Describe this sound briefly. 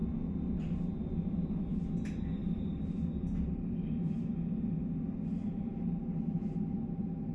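Inside a tram.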